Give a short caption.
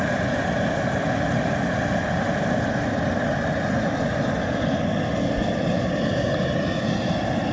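Propane jet burner of a crawfish boiler running steadily, an even, continuous rushing roar that neither rises nor falls.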